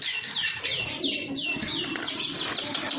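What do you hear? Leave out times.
Small birds chirping in a quick series of short, downward-sliding chirps.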